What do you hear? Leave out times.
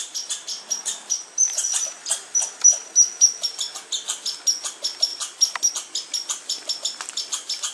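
Squirrel calling.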